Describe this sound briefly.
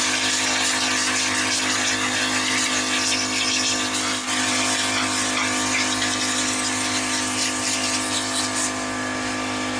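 Pressure washer running steadily, with the high-pressure water jet hissing as it sprays; the spray cuts in abruptly at the outset.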